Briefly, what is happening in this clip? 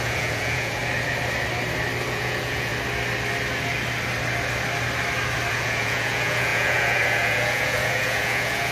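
O-gauge model trains running on three-rail track.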